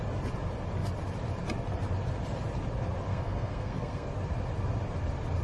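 A steady low rumble, with a few faint plastic clicks about a second and one and a half seconds in as a car's wiring connector is worked by hand under the dashboard.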